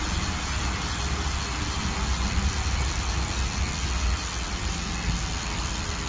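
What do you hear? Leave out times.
Mavic XA rear hub's Instant Drive 360 freehub buzzing as the rear wheel coasts freely.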